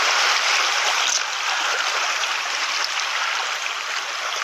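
Seawater washing and trickling among wet shoreline rocks: a steady rushing hiss, a little louder in the first second or so.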